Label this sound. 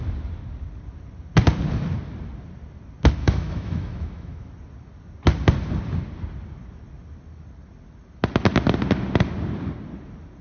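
fireworks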